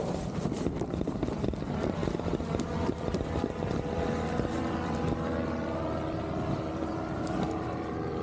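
Small aircraft motor running steadily in flight, with wind rushing over the microphone.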